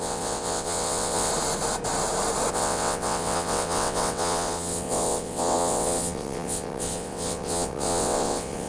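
Bottom-feed airbrush spraying jet black paint, a steady hiss of air that breaks off for moments several times as the trigger is let go, more often in the second half. A steady hum runs underneath.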